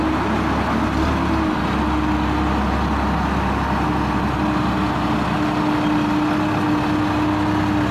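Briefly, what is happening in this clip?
Swaraj 969 FE tractor's diesel engine working hard as it climbs a ramp, running steadily.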